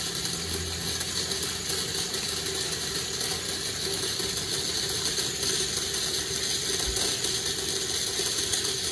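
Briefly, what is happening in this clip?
Electric in-tank fuel pump of a 2020 Ford F250 fuel pump assembly running steadily on 12 volts, submerged in gasoline: a pretty quiet, even hum with one held tone. It is pumping air out of the line before building pressure.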